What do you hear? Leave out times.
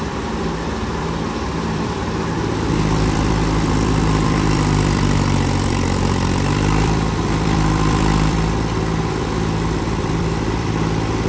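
Diesel engines of a Massey Ferguson tractor and a Mahindra 265 DI tractor running hard under load as one tries to pull the other out of deep mud by a chain.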